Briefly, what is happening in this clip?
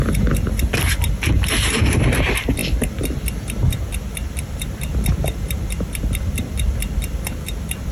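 A J W Benson 'Bank Watch' silver pocket watch (London, 1899–1900) ticking faintly with a rapid, even beat.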